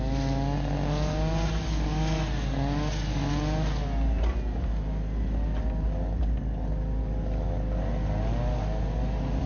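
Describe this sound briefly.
New Holland Kobelco E50.2 mini excavator working under load. Its diesel engine and hydraulics run steadily, their pitch wavering up and down as the boom and bucket move through the silt. Several sharp knocks come through.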